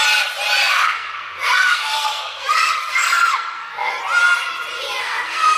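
A group of young cheerleaders shouting a cheer together in short yelled phrases, about one a second.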